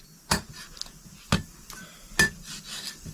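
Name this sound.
kitchen utensils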